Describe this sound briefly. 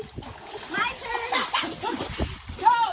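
Water splashing in a swimming pool, with children's and adults' voices calling out over it.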